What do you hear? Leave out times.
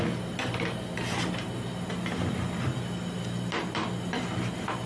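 Two metal spatulas chopping and scraping chocolate-bar pieces into ice cream on the steel cold plate of a rolled-ice-cream pan.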